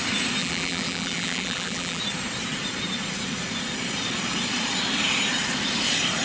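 Boeing 737 Classic's CFM56 turbofan engines running as the jet rolls along the runway: a steady low rumble.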